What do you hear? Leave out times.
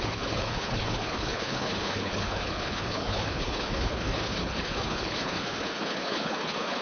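Creek water rushing over small rock-ledge cascades, a steady even rush.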